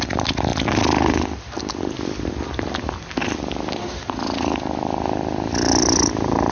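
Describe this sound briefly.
Domestic cat purring: a steady rough rumble with occasional brief crackles.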